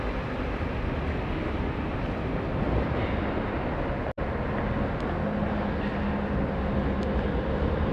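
Ganz UV tram running slowly through an underground tram station: a steady rumble with an electric motor hum that grows stronger near the end, echoing in the tunnel.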